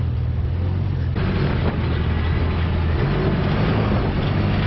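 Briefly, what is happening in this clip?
Engine of an open side-by-side UTV running under way on a rough dirt trail.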